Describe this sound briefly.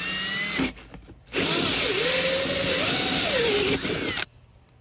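Cordless drill driving a hole saw through 4-inch PVC pipe.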